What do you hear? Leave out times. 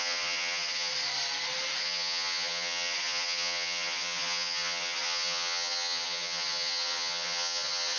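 Corded angle grinder with an abrasive disc running against a wooden door frame, its motor pitch wavering as the disc is pressed into the wood.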